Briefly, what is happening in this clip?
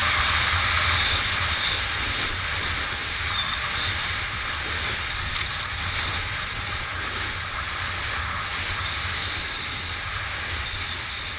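Wind rushing over a body-worn camera's microphone and skis hissing through snow during a fast descent.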